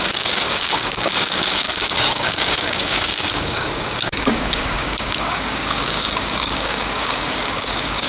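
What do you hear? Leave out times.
Close-up eating sounds: chewing, lip smacks and small crackles as cooked worms are picked apart by hand and eaten.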